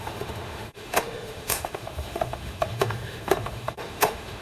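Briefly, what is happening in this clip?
A screwdriver working the Phillips screws out of the plastic base of a Commodore 1541-II floppy drive.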